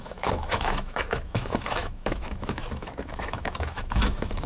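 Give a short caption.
Cardboard trading-card hobby box being torn open and handled: irregular crinkling, tearing and knocks as the flaps are pulled and the small boxed packs inside are taken out.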